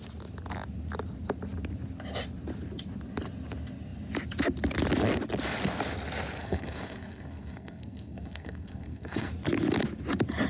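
Handling noise of toy baby dolls and plastic toy bottles close to the microphone: scattered clicks, knocks and rustling, with louder clusters of knocks about four and a half seconds in and again near the end.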